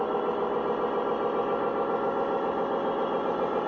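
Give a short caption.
RC scale truck's sound unit playing a simulated truck engine, running steadily with an even, rapid pulse.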